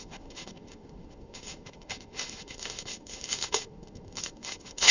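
Die-set packaging being opened: a plastic sleeve and kraft card sleeve rustling and crinkling in quiet, scattered handling noises and small clicks, with a louder crinkle about five seconds in.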